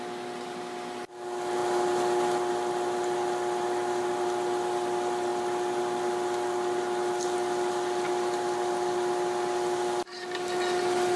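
Battered mini corn dogs deep-frying in a saucepan of hot peanut oil: a steady sizzle that swells briefly about one and a half seconds in. Under it runs a steady hum from the induction cooktop.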